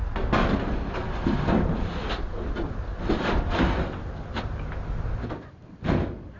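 Thin sheet-metal roof panel being set down on a van's steel cab roof and shifted into place: a run of knocks, bangs and scrapes of metal on metal, ending in one sharp knock about five and a half seconds in.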